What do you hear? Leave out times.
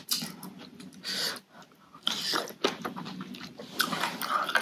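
Eating sounds: wet chewing, lip-smacking and mouth noises as a spicy-sour noodle salad with squid is eaten by hand, with many short irregular clicks.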